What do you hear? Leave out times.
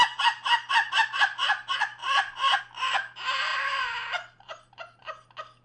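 A man laughing hard.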